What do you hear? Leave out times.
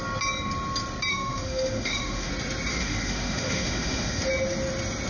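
Metra commuter train on the tracks.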